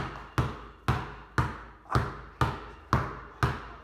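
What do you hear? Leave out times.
Basketball dribbled on a concrete garage floor.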